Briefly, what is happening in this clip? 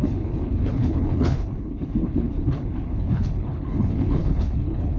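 Passenger train in motion heard from inside the carriage: a steady low rumble.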